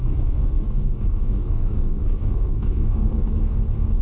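Car driving on a rough off-road track: a loud, steady low rumble of engine and tyres, with a faint steady hum joining about halfway through.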